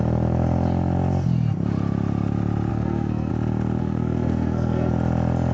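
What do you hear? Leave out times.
Motorcycle engine running steadily as the bike is ridden on the road.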